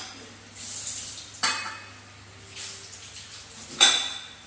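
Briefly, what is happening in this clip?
Dishes clattering in a kitchen sink: a series of about six sharp clinks and knocks of dishware being handled.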